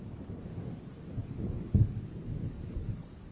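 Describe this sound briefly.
Two long rolls of distant thunder over a steady hiss of rain.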